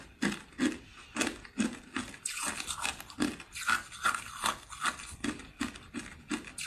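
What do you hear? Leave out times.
Hard clear ice cubes being bitten and chewed.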